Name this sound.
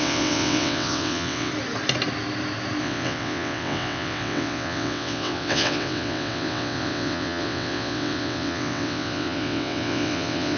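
fume extractor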